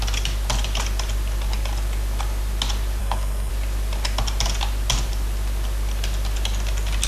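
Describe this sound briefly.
Typing on a computer keyboard: short runs of keystrokes with brief pauses between them, over a steady low hum.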